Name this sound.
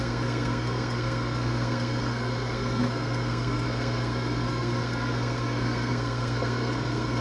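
air fryer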